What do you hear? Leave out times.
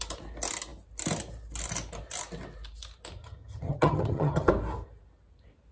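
Metal hand tools and engine parts clicking and clattering while an engine's top end is being dismantled. The sound comes in irregular runs of clicks and knocks.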